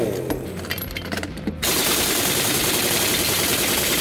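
Pneumatic impact wrench hammering on a semi truck's wheel nuts to break them loose. It winds down at the start, pauses for about a second and a half with a few light clicks, then hammers steadily again from about two seconds in.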